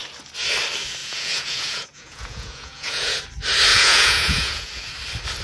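A man's breathing close to the microphone, a few hissing breaths with short gaps, the loudest a little past halfway, with a low wind rumble on the microphone through the middle.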